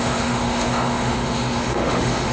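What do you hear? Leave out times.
Newborn Maine Coon kittens suckling at their mother's teats: soft wet sucking and smacking.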